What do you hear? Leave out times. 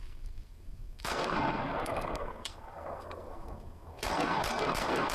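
Pistol gunshots, each trailing an echo.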